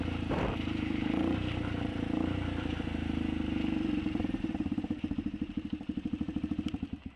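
Megelli 125m supermoto's single-cylinder engine running at low revs as the bike rolls to a stop, slowing into a loping idle with distinct firing pulses, then cutting out about seven seconds in. A short clunk sounds just under a second in.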